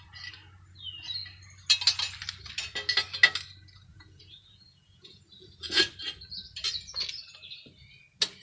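Steel tongs and a crucible knocking and clinking as the empty crucible is lifted and set back into a propane furnace, in two clusters of sharp clinks about two and six seconds in. A bird chirps briefly near the start.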